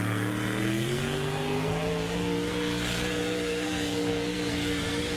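Unlimited super stock pulling tractor's engine running loud at high revs. Its pitch climbs for about the first two seconds, then holds steady.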